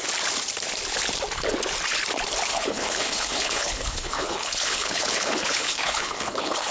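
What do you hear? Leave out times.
Dry reeds and grass rustling and crackling close by, with many irregular small clicks, over water trickling and lapping against the bank.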